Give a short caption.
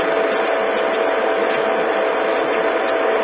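Steady hiss with a constant mid-pitched hum and faint ticking: the background noise of old archive film playback.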